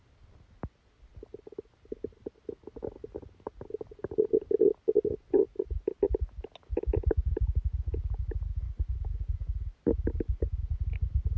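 Human stomach and intestines rumbling during a stomachache after a large meal: first a run of bubbly, crackling gurgles, then a long low growl that breaks off briefly and resumes before stopping near the end.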